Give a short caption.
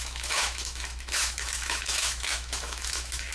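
A trading-card pack wrapper being crinkled and torn open by hand.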